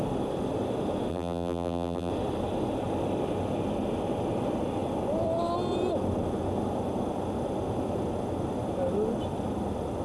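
Steady road and engine noise inside a moving vehicle's cab at highway speed, with a brief faint voice-like sound about halfway through.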